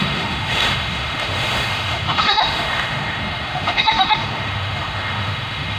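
A goat bleating twice: a short high call about two seconds in, and a second, broken call about three and a half seconds in.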